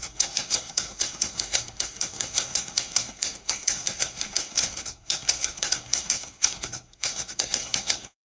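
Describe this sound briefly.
Typewriter typing.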